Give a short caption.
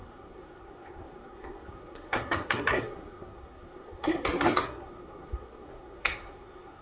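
Metal spoon scraping and clinking against a metal kadhai while a thick potato-and-vegetable pav bhaji mixture is stirred, in short clattering bursts with a few single clicks.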